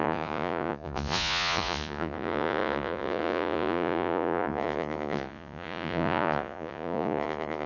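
Battle field audio: heavy blasts and rapid gunfire, with a loud burst about one and a half seconds in and strings of quick shots around five and again around seven and a half seconds in.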